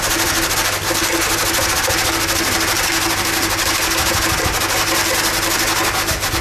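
A stiff-bristled hand scrubbing brush scrubbing a plastic toy vehicle hull in soapy water, in quick repeated back-and-forth strokes.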